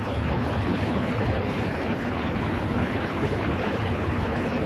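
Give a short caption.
Steady low rumble with a hiss above it and a faint low hum, unchanging throughout.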